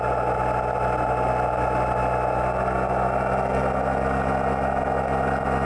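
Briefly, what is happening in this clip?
Motor of a radio-controlled Macchi M.33 model flying boat running close up as it taxis on the water.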